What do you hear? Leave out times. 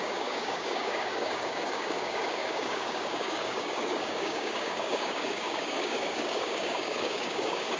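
Small rocky stream rushing steadily as it pours over a little cascade between boulders.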